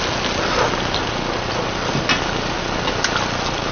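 Ground beef and broccoli simmering in water in a frying pan, a faint steady hiss with a couple of sharp pops or ticks.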